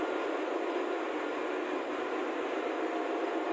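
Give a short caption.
Steady, loud machinery noise of a ship's engine room, coming from other running plant while the main engine stands stopped for maintenance.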